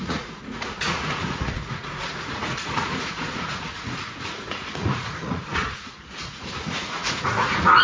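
Six-week-old Labrador retriever puppies scrambling about on a hardwood floor: claws clicking and skittering, with bumps and scuffles as they play. Near the end, one short high-pitched puppy yelp, the loudest sound.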